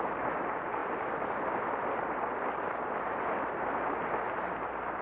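Studio audience applause, a steady patter of clapping that begins to fade near the end.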